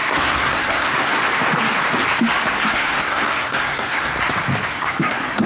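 A large audience applauding a finished lecture, many hands clapping together. The clapping swells and then dies away near the end.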